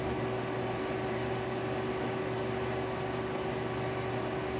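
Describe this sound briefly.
Robinair A/C recovery and recharge machine running one of its automatic cycles, its pump giving a steady hum with a constant tone.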